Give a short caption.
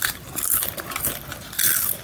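Someone chewing Doritos tortilla chips, crunching in irregular clusters of bites with quieter pauses between them.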